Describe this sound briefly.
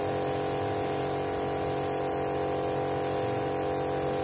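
Gravity-feed air spray gun hissing steadily as it sprays paint, over a steady droning hum.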